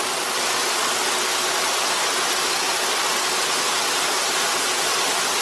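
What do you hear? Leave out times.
Rice combine harvester running steadily while it cuts and threshes.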